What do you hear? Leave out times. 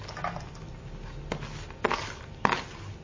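Handling knocks against a stainless steel mixing bowl as shredded cabbage is tipped in from a plastic chopping board and a metal spoon is put into the bowl: five or six sharp knocks and taps.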